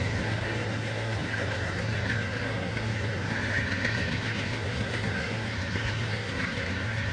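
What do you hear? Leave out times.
Canadian Pacific diesel-electric locomotives rolling slowly past, their engines running with a steady low drone and a steady high-pitched whine over it.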